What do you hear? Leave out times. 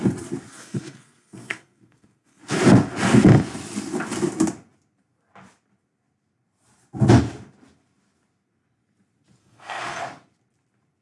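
A corrugated cardboard shipping case being opened by hand and the jersey boxes inside pulled out and stacked: an irregular run of cardboard scrapes, rustles and thuds with short silent gaps between.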